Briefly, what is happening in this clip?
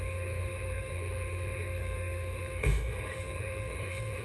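Alfa Romeo GTA race car's four-cylinder engine idling, heard from inside the cabin.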